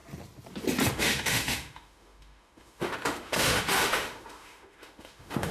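Three bursts of banging and clattering as props and furniture are knocked about. The loudest comes about three and a half seconds in.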